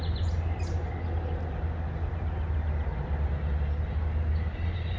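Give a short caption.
Steady low outdoor rumble with birds chirping in the trees.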